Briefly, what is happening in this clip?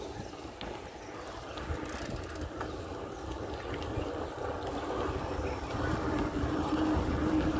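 Bicycle ride: road and wind rumble on the microphone.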